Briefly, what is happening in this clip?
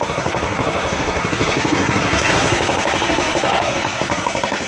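Engine-driven mobile circular sawmill running, its large circular blade ripping a waru log lengthwise into boards. A steady engine drone with a rapid pulsing beat grows louder several times as the blade bites into the wood.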